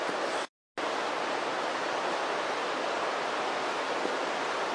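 Small wood-burning gasifier camp stove burning with a steady, even rushing noise. The sound cuts out completely for a moment just under a second in.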